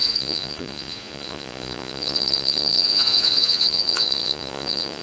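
Insects chirring steadily in a high, slightly pulsing band over a rough rushing noise, with a few sharp clicks.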